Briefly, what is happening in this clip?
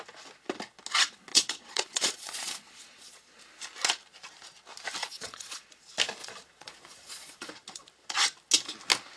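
Plastic shrink-wrap being torn and crinkled off a 2020-21 Clearly Donruss trading-card box: faint, scattered crackles and rustles.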